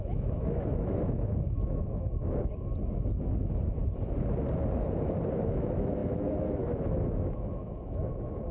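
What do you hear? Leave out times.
Wind rushing over the microphone of a pole-held camera on a paraglider in flight: a loud, low rumbling rush that swells and eases.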